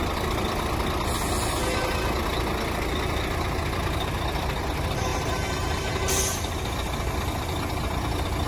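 HOWO 6x4 dump truck's diesel engine running steadily at idle, with two short hisses about one and a half and six seconds in.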